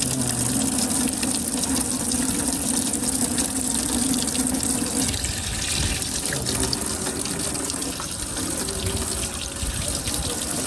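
Tap water running and splashing into a metal fish-cleaning sink as fish are rinsed under it by hand; a steady rushing sound. A low hum sits under it and stops about halfway through.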